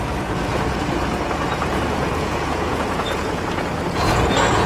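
Heavy diesel engine of a Caterpillar D10 bulldozer running under load while pulling a stuck dozer, getting louder about four seconds in.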